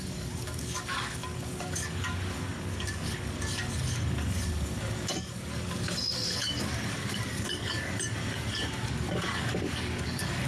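Metal spatula knocking, scraping and clinking on a cast-iron dosa griddle as a rolled noodle dosa is chopped into pieces, over a low sizzle. There is a sharp knock about five seconds in and a run of chopping clicks near the end.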